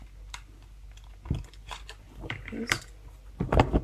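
Fingers tapping and clicking on a phone in irregular light taps, busier and louder near the end.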